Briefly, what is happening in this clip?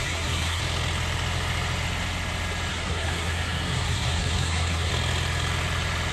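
John Deere 5039's three-cylinder diesel engine pulling a heavily loaded soil trolley at low speed, a steady low drone.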